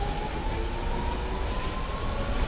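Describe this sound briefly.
Tobu 60000 series electric train pulling away and accelerating, its traction motor inverter whine rising steadily in pitch over a low rumble.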